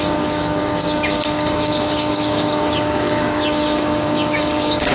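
Small birds chirping and twittering over a steady faint hum, with one sharp click about one and a half seconds in. Just before the end, the louder noise of an arriving electric train cuts in suddenly.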